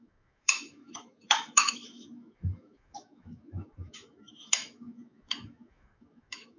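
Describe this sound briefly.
Spoon scooping brown sugar into a dry measuring cup.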